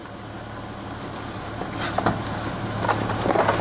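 A baboon moving about on a car's trunk lid, heard from inside the car: a few light knocks and taps in the second half, over a steady low hum.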